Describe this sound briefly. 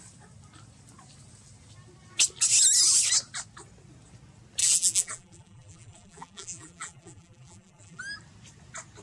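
Newborn baby macaque crying.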